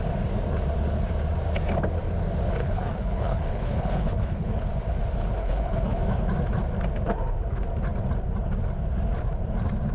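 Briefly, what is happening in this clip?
Steady, loud wind and road rumble on a GoPro's microphone while riding a bicycle in city traffic, with cars running alongside and a few faint clicks.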